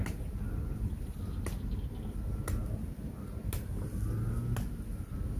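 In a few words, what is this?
click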